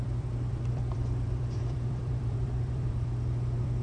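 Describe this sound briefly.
A steady low hum, with a couple of faint taps from a cardboard figure box being handled.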